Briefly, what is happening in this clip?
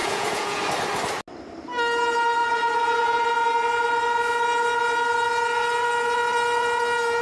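A run of Indian Railways locomotive horns, cut from clip to clip.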